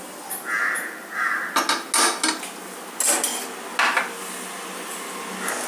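Metal pressure cooker and its stainless-steel inner container being handled: two short squeaky scrapes, then several sharp metal clinks.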